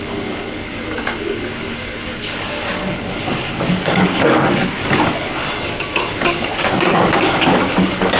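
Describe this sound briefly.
Children's voices in a small room, indistinct, with scattered knocks and bumps over a steady background hum.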